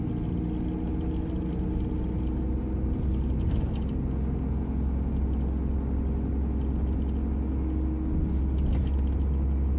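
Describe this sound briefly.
Dennis Trident 2/Enviro400 double-decker bus driving, heard from inside the passenger saloon. Its retrofitted Cummins ISCe diesel engine runs loud, its note rising and falling as the bus pulls away and eases off, with faint rising and falling whines.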